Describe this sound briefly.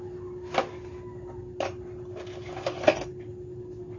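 Small steel blade blanks clicking against each other and against the hands as they are handled, about five sharp clinks, over a steady low hum.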